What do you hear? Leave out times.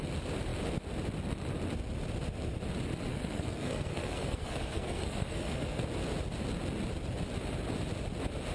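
Steady wind noise from airflow over a hang glider's wing-mounted camera microphone in flight: an even, low rush with no breaks.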